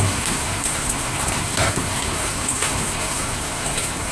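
Small batter-coated fish deep-frying in hot oil in a frying pan: a steady soft sizzle with scattered sharp crackles and pops.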